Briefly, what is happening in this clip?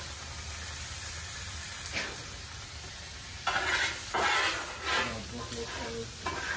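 Butter and garlic sizzling steadily on a hot hibachi grill.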